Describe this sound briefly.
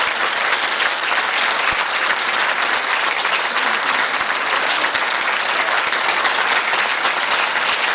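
Sustained applause from a hall audience and choir: many hands clapping in a dense, steady patter.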